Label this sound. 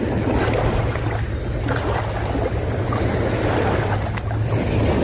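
ocean waves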